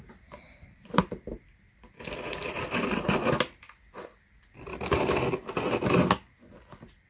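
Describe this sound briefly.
Cardboard shipping box being handled and opened.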